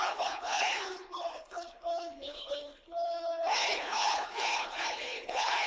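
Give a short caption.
Crowd of protest marchers chanting a slogan together in loud, rhythmic bursts. Between the full-crowd bursts, a few voices hold drawn-out notes.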